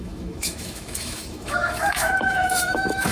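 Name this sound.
rooster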